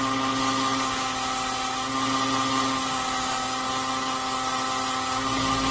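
Belt grinder running steadily, with a hum of several tones over a hiss, as a steel knife blade is held to its abrasive belt. It cuts off abruptly near the end.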